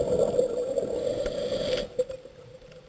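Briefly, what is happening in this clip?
A diver's breathing heard underwater through a camera housing.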